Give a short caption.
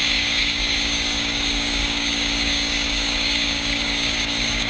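Yamaha Cygnus scooter's single-cylinder four-stroke engine running at a steady cruising speed over a constant rush of wind and road noise.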